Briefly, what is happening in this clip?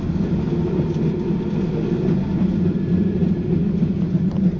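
Melbourne heritage streetcar running along street track: a steady rumble from its motors and wheels on the rails.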